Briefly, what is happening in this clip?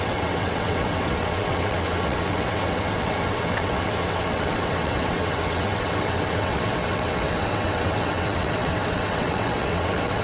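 Cabin noise of an ATR 42-300 turboprop airliner in descent for landing: its Pratt & Whitney PW120 engines and propellers make a steady drone, with a low propeller hum and a thin high whine.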